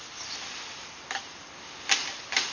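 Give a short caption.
A machete chopping into a standing bamboo cane.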